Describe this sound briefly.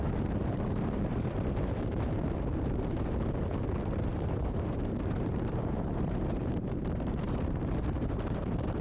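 Steady rush of wind buffeting the microphone of a bass boat running at around 60 to 70 mph, with the boat's motor and hull running underneath.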